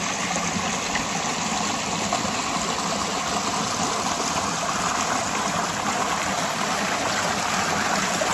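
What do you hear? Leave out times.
Rocky mountain stream running over and between boulders: a steady sound of flowing water.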